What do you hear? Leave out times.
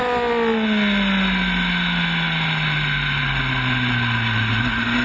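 Sport motorcycle engine at high revs. The pitch climbs.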